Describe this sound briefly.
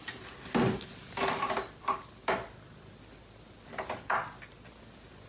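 Plastic toy doll stroller rattling and knocking as it is pushed and brought to a stop: a few light, scattered clicks and knocks.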